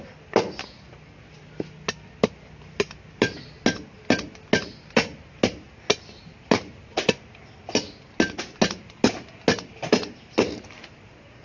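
Meat cleaver chopping ripe palm fruit on a round wooden chopping block: a steady run of sharp chops about two a second. They are lighter for a moment about one and a half seconds in and stop about a second before the end.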